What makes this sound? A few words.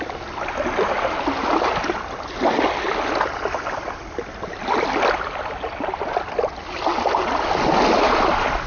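sea waves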